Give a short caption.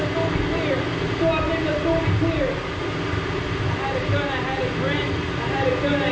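A man's voice vocalising throughout without clear words, its pitch wavering, over a steady hum.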